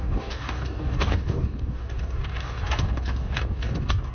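Irregular clattering knocks from lobsters and plastic bins being handled. Underneath is a steady low rumble of wind on the microphone and the boat's engine.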